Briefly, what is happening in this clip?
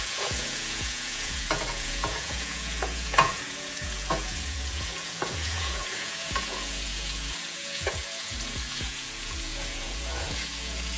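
Chicken thighs sizzling as they fry in hot oil in a nonstick pot.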